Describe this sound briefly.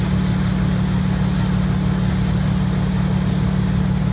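Correct Craft ski boat's inboard engine running steadily at towing speed, a constant low drone, with the rush of its wake and spray behind the boat.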